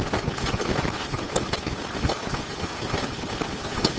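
Steady room noise with faint, irregular clicks and scratches from a pen drawing short dashed lines on an interactive whiteboard.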